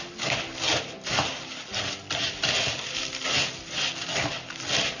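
A metal spoon stirring cornflakes, seeds and condensed milk in a plastic mixing bowl: a run of uneven scraping, rustling stirring strokes as the dry flakes are worked into the mix.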